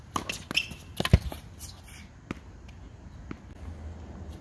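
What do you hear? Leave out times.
Tennis rally on a hard court: a series of sharp racket-on-ball hits and ball bounces, with shoe scuffs on the court between them.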